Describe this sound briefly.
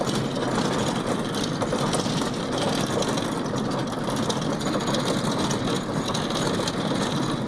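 Steady, loud running noise of a moving road vehicle heard from inside it: engine, tyres and wind together, with a constant rattle.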